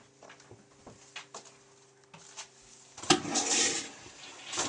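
The yacht's water pump running with a steady low hum, interrupted about three seconds in by a loud rushing noise lasting under a second, and a shorter one near the end.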